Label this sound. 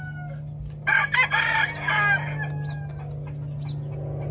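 rooster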